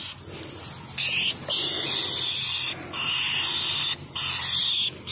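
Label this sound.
insects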